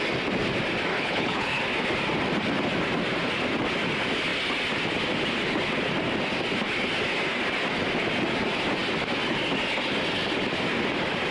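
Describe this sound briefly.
Steam-hauled passenger train running along the track, heard from an open coach window: a steady rush of wheel and rail noise, with wind on the microphone.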